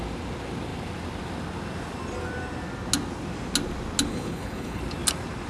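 Torque wrench clicking on the brake backing-plate nuts as they come up to torque: a handful of sharp single clicks, mostly in the second half, over a steady low hum.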